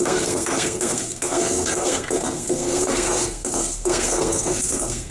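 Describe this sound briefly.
Metal ladle stirring and scraping roasting lentils, rice, curry leaves and rock salt around an aluminium kadai, a continuous run of scraping strokes with the grains rattling against the pan.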